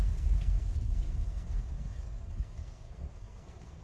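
Low rumble inside a moving car's cabin on a rain-soaked road, fading away over the last two seconds.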